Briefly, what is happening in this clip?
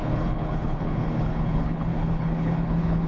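Seat Ibiza 1.8T's turbocharged four-cylinder engine running hard under load, heard from inside the car's cabin.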